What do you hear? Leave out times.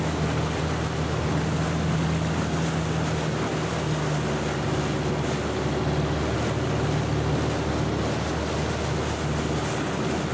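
Long-tail boat's engine running steadily at cruising speed, a loud drone with a low hum, over the rush of water past the boat.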